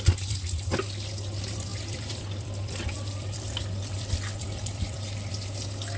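Kitchen tap running onto a raw whole chicken being rinsed by hand in a stainless steel sink, water splashing and draining into the basin. A sharp knock just after the start is the loudest moment.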